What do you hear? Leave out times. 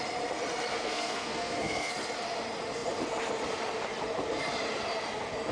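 An EF65 electric locomotive and a long train of blue sleeper coaches passing close by at speed. There is a steady rush of wheels on rail with clickety-clack over the rail joints, and thin squealing tones run through it.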